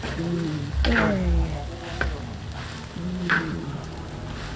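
Crumbly tiwul and scrambled egg frying in a dark pan while a spatula stirs and scrapes through it, with three sharp knocks of the spatula against the pan about a second apart.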